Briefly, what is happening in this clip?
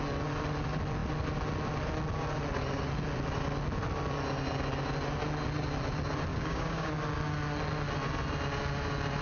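Multirotor drone's electric motors and propellers buzzing steadily in flight: a low hum with many overtones that waver slightly in pitch, heard close up from the drone's own camera.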